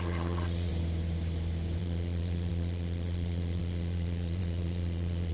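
Steady drone of an aircraft's engine heard inside the cabin: an even low hum that holds the same pitch throughout.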